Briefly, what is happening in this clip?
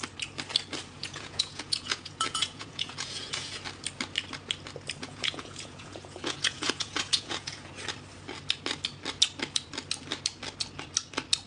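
Eating sounds: loud open-mouthed chewing and lip smacking, with chopsticks and spoons clicking against porcelain bowls and plates, over a low steady hum.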